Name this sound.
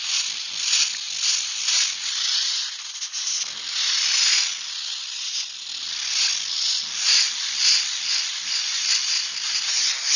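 air blow gun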